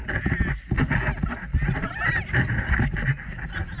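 Riders shrieking and shouting on a fast boat ride, over splashing water and wind on the microphone, with repeated sharp splashes.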